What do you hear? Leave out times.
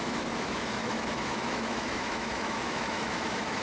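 A diesel train passing close by at speed.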